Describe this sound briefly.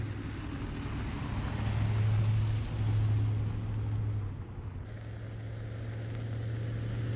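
Chevrolet Z71 pickup truck driving on a gravel dirt road: a steady engine drone with tyre and wind noise.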